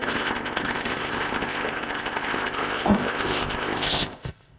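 Steel load-securement chain being pulled off a wooden cable reel on a flatbed trailer, its links rattling and clinking rapidly without a break. The rattle stops suddenly near the end.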